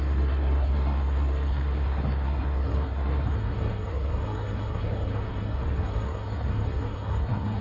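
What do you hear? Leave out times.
Heavy-duty wrecker's diesel engine idling steadily with a constant low rumble.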